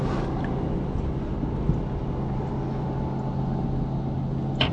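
Boat motor humming steadily with an even low drone, with a single sharp click near the end.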